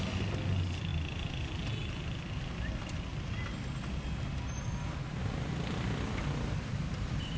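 Steady street traffic noise heard from a becak, a pedal cycle rickshaw, rolling along a city road, with a constant low rumble.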